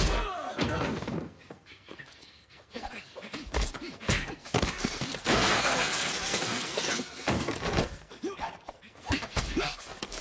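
Close-quarters fistfight: a fast run of punches, thuds and scuffling, with men grunting and breathing hard. Glass shatters about halfway through and rings on for a couple of seconds.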